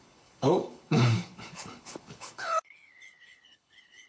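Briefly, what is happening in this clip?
Loud bursts of a person's laughter.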